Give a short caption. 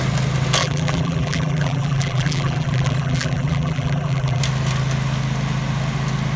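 Husqvarna riding mower's 24-horsepower Briggs & Stratton engine running steadily under load, driving a 42-inch snowblower attachment that chews up and throws snow. Scattered sharp clicks run over the steady engine drone.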